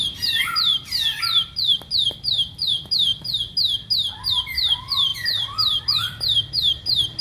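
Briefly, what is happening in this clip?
Plain prinia (ciblek sawah) singing.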